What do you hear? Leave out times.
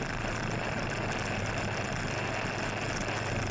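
Motor scooter's small engine running while riding in traffic, under a steady rush of wind and rain noise on the microphone. The engine's low hum shifts in pitch.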